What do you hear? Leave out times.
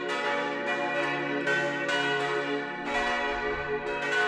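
Full peal of a parish church's swinging bronze bells ringing together, their strokes overlapping continuously.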